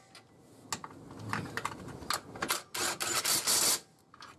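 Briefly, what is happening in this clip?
Torque wrench ratcheting in several short spells of rapid clicks, with scattered single clicks between, as the lower control arm bolts are tightened to spec.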